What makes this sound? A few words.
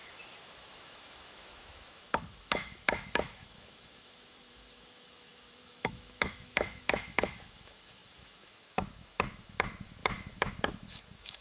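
wood chopping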